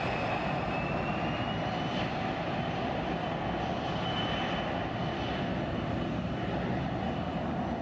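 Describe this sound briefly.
Bombardier CRJ1000 jet's twin rear-mounted turbofan engines spooling up to takeoff thrust.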